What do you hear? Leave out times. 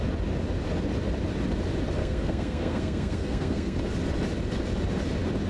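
Freight train cars, autoracks and gondolas, rolling past: a steady rumble of steel wheels on rail.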